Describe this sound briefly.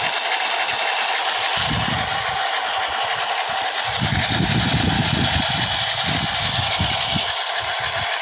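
Two 775 brushed DC gear motors of a homemade RC car running flat out on a 12-volt battery, a steady high-pitched whine with gear noise, spinning the wheels in a burnout test.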